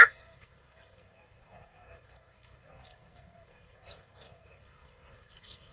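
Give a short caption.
Grey francolin calling.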